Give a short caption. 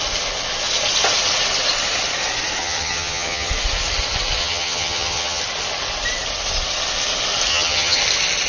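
Chire-and-suji (flattened rice and semolina) fritters deep-frying in hot oil in a wok, a steady sizzle.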